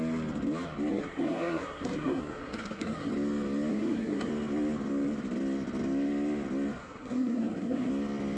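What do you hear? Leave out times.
Two-stroke dirt bike engine ridden off-road, the throttle repeatedly opened and closed so the pitch climbs and drops with each burst.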